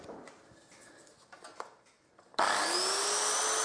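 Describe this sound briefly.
Plunge-cut circular saw on a guide rail: a few light clicks and knocks as it is handled on the rail.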